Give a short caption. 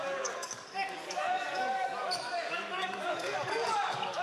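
Basketball game play in a large gym: the ball bouncing on the hardwood court, with players and benches calling out throughout.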